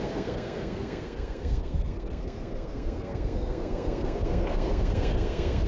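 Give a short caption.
Ocean surf breaking and washing up a sandy beach, with wind buffeting the microphone in gusts.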